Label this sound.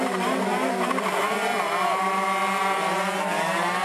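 kart engine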